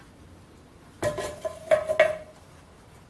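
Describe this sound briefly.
Tin-can crucible and steel pliers clanking against steel after pouring molten aluminium.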